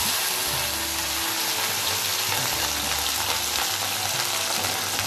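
Bhetki (barramundi) fish steaks frying in hot mustard oil in a wok, the fish freshly added. The sizzle is a little louder at first, then settles into a steady hiss.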